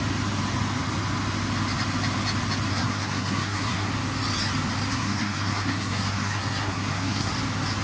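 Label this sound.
kitchen fan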